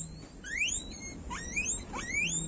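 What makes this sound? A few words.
guinea pig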